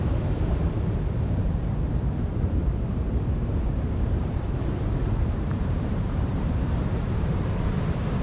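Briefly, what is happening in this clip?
Waterfall on the Amnicon River rushing steadily.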